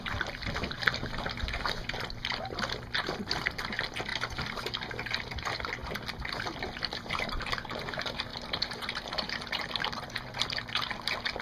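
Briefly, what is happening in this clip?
A litter of puppies eating together from a food bowl: a dense, irregular run of small wet clicks and smacks as they lap and chew.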